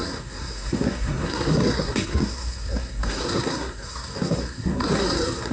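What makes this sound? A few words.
human purring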